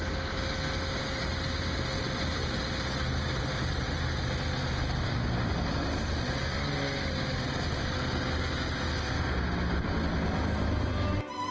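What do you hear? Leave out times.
Snowmobile engine running steadily as the machine rides across a snowy field.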